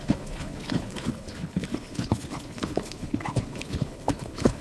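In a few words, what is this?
horse hooves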